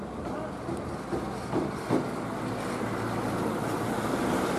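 Road traffic with a heavy truck's engine and tyres passing close, growing louder toward the end. A few short thumps come between one and two seconds in.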